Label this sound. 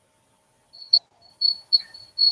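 chirping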